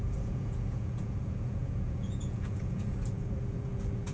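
Cabin noise inside an Airbus A320 taxiing: a steady low rumble of the jet engines and airframe, with a steady hum over it.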